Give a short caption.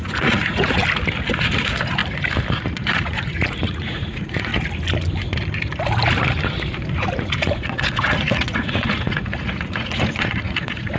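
Water sloshing and lapping against a small boat.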